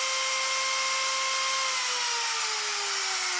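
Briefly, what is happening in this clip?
Electric hand router mounted upside-down under a router table, running free with no cut, while its speed is set.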